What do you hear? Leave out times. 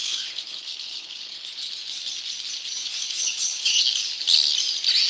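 Many swiftlets twittering together.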